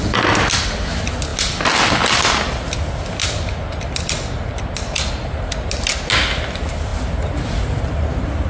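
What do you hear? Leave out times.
Hand wire stripper clamping and snipping the insulation off electrical wire: a series of sharp clicks and snaps.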